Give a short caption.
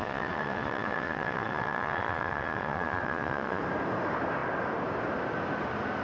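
Airliner jet engines running loud and steady, with a high fan whine that slowly drops a little in pitch.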